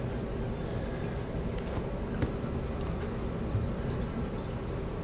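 Steady low hum of room tone with a few faint, short clicks of small handling noise.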